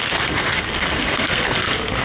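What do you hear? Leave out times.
Light rain pattering close to the microphone as an irregular crackle.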